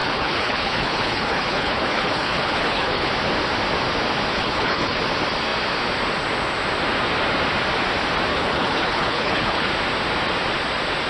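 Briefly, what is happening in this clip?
Steady rush of airflow over the onboard camera microphone of a large-scale model aircraft in flight, with a faint steady tone running underneath.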